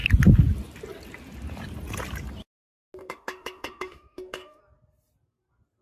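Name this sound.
tin and mug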